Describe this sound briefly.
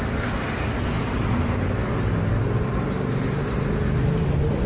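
Low rumble of road traffic with wind on the microphone.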